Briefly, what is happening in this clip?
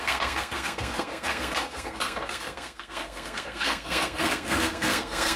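Scissors cutting through glossy gift-wrapping paper, with the paper rustling and crinkling as it is cut, lifted and handled.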